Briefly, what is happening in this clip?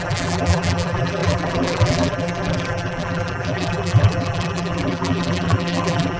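Utility vehicle's engine running steadily as it drives along a dirt ranch trail.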